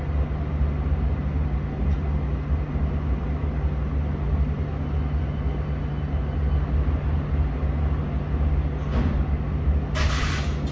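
London Underground S8 Stock train standing at the platform, giving a steady low hum. Near the end come a few short bursts of hissing.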